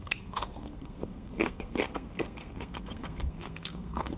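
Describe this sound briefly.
A person chewing crisp fresh cucumber with the mouth close to the microphone: irregular wet crunches and mouth clicks, a few of them sharper and louder.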